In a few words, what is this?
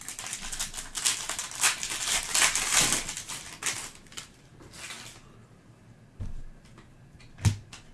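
card pack wrapper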